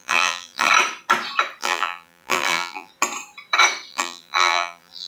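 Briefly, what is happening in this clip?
A metal spoon scraping and clinking against a ceramic bowl as it scoops up bilo-bilo.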